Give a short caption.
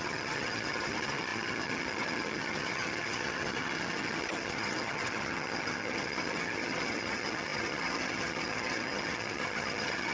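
Water running into the tub of an Avanti top-load washer as it fills on its auto water-level setting, a steady hiss.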